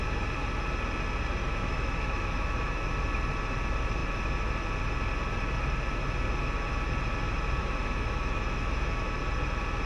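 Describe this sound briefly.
Helicopter in flight heard from inside the cabin: the engine and rotors running steadily, a deep constant drone with a steady high whine over it.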